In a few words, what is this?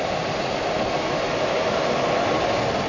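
train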